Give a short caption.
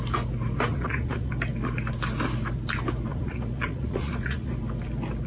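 Close-up eating sounds of a man biting and chewing breaded chicken tenders with mashed potatoes and gravy: many small irregular mouth clicks and smacks over a faint low hum.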